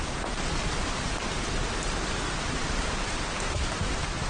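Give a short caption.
Steady rain falling on wet ground and stone.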